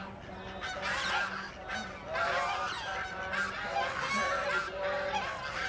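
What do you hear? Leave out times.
White domestic geese honking, many loud calls following one another in quick succession and often overlapping.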